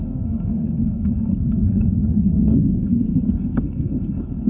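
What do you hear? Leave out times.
Muffled low rumble and sloshing of water heard through an underwater camera's housing, with scattered sharp clicks and knocks.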